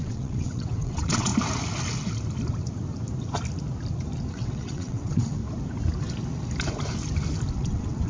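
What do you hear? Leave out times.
Lake water splashing and trickling as a wet macaque swims beside a log and clambers up onto it.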